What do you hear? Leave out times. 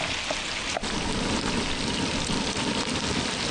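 Chunks of lamb frying in a wide black pan, a steady sizzling hiss, with knife strokes on a wooden cutting board.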